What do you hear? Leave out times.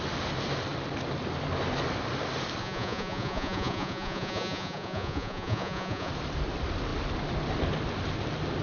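Cigarette Tirranna speedboat's outboard engines droning low as the hull runs through choppy inlet waves, with a steady rush of spray and surf. Heavy wind buffets the microphone.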